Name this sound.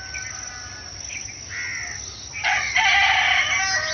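rooster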